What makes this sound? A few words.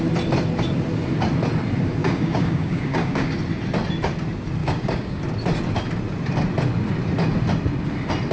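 freight train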